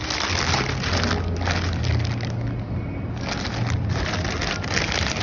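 Plastic courier mailer bag crinkling and rustling as it is handled, with a steady low hum underneath.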